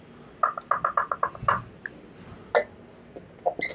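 Dry-erase marker squeaking on a whiteboard in a quick run of short writing strokes about a second in, then a few scattered strokes near the end.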